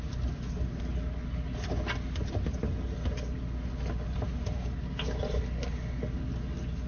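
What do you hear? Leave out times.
Scattered light ticks and scratches of superworms crawling and American toads shifting on the floor of a plastic tub, over a steady low hum.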